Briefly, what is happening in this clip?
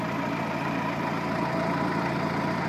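1952 Willys M38 Jeep's four-cylinder flathead engine idling steadily.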